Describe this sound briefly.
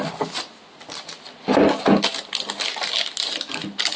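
Thin plastic sleeves crinkling and rustling in irregular bursts as they are pulled off a router's antennas.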